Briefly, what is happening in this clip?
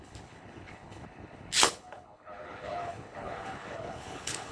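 Two Beyblade spinning tops are launched into a plastic stadium.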